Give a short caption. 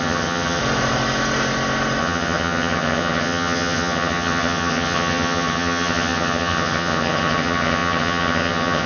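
A machine running steadily at one constant speed: a continuous hum with a steady higher whine on top, never changing in pitch or level.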